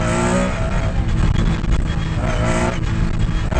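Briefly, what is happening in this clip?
Lancia Stratos rally car's engine heard from inside the cockpit, revving hard up through the gears.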